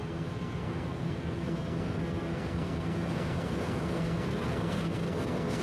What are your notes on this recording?
freight train passing. then deep forest ambience that somehow escaped being overwhelmed by urban sounds of the industrial district of Poznan.